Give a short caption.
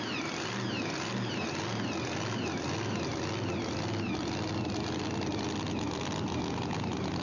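Supercharged Pro Mod drag car engine.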